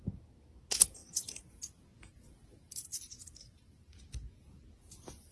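Small metal coins clinking lightly as they are handled and set one on top of another: a few scattered soft clicks, some with a brief metallic ring.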